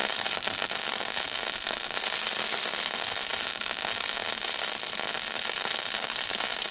A bit of sauce dripped onto a heated stovetop evaporating